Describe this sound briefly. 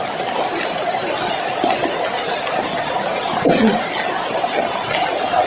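Steady rush of a flooded, fast-flowing river.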